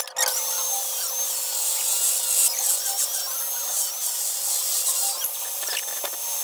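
Corded angle grinder running and grinding against a small piece of metal, with a steady high whine that wavers as the disc bears on the metal, over a harsh hiss. It starts about half a second in.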